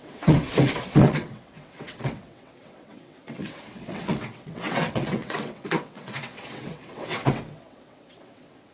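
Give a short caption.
Cardboard boxes being handled: an inner box scraped and slid out of an outer shipping box, with rustling and knocks.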